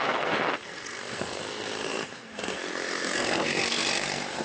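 Honda Click 125i scooter riding sound: a small engine running under a rush of air noise. The noise drops off suddenly less than a second in, and a hissing rush rises again in the middle.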